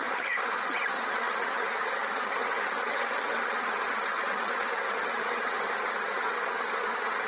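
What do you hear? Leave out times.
Steady buzzing of a large number of honeybees flying in and out of hive entrances: heavy foraging flight traffic during a pollen and nectar flow.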